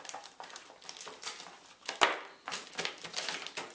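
Plastic bag film and packing tape being handled and smoothed down: irregular crinkling and rustling with small clicks, and one sharp click about two seconds in.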